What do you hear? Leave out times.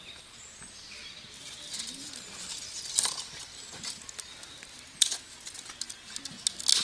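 Food-preparation handling sounds: irregular taps, clicks and light rustling, with a few sharper knocks scattered throughout.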